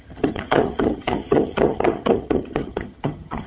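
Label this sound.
doorbell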